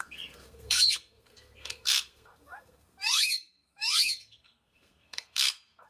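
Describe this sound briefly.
Indian ringneck parakeets calling in short, loud, sharp screeches, some falling in pitch, scattered irregularly with quieter gaps, and stretches of rustling in between.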